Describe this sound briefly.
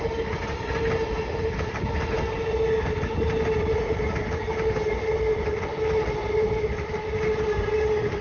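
Diesel-hauled passenger train passing close at high speed.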